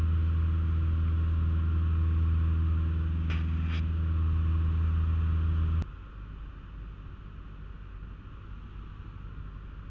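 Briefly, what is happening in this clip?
Cessna 152's four-cylinder Lycoming engine and propeller droning steadily in the cockpit, a deep even hum.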